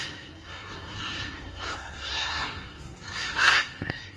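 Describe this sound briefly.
Macaws squawking, many loud calls in a row, a few with short rising-and-falling pitch sweeps.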